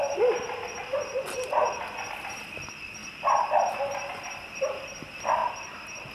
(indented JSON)
{
  "title": "三角崙, Yuchi Township, Nantou County - Frogs chirping and Dogs barking",
  "date": "2016-04-19 18:44:00",
  "description": "Frogs chirping, Sound of insects, Dogs barking\nZoom H2n MS+XY",
  "latitude": "23.93",
  "longitude": "120.90",
  "altitude": "767",
  "timezone": "Asia/Taipei"
}